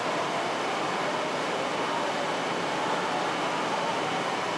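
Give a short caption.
Steady rushing noise on a Shinkansen station platform, with an E5 series Shinkansen train standing beside it; the level stays even with no passing or braking, and a faint thin whistle-like tone sits over the hiss.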